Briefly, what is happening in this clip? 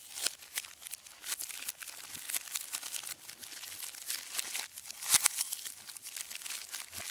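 Plastic wrappers of Kinder Bueno bars crinkling and crackling as they are handled, in a dense run of irregular crackles.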